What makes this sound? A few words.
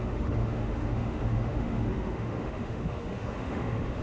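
truck engine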